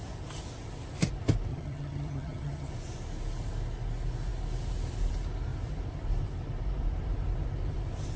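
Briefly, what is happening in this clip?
A car's engine and tyre rumble heard from inside the cabin as it rolls slowly.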